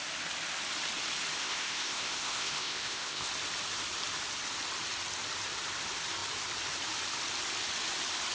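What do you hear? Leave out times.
Small woodland stream tumbling over rocks in a little cascade.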